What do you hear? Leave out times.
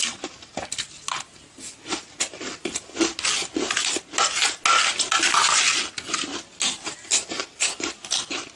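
A plastic spoon scraping and clinking in a glass bowl of powdery ice, with crunching of the ice as it is chewed: a dense run of crisp crackles coming in busier spells.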